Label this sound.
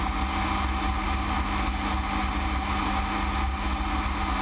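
jet engine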